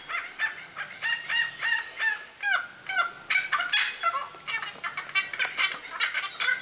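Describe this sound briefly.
Large honeyeaters calling loudly.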